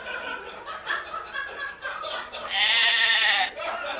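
A woman imitating a goat: one loud, wavering bleat about three seconds in, lasting about a second, with laughter before it.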